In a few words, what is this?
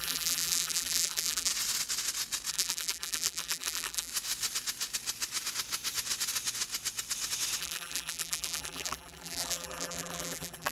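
smoke bomb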